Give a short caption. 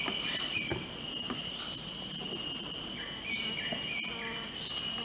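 A steady, high-pitched chorus of trilling insects, with a few faint short chirps and soft clicks over it.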